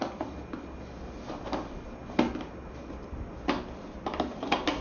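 Water bottle being handled and its cap screwed back on: scattered light clicks and knocks, the loudest about two and a half seconds in, with a quick run of them near the end.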